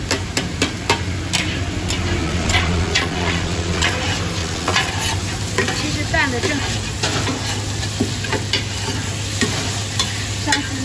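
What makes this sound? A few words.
kitchen utensil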